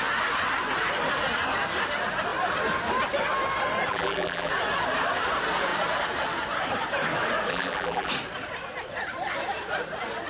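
Several voices snickering and chuckling in a dense, continuous din that thins out and grows quieter about eight seconds in.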